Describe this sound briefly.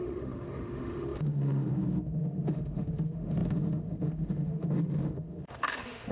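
A rail bike rolling fast along steel rails: its rollers and bicycle tyre make a steady rumble with a droning hum.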